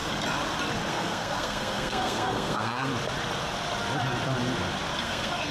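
Restaurant dining-room background noise: a steady hiss-like hubbub with a few faint clicks of tableware. There is a brief bit of nearby talk about two and a half seconds in.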